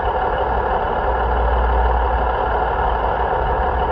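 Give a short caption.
A DCC sound decoder in a model train plays a Class 150 DMU's diesel engine, just warm-started and idling steadily.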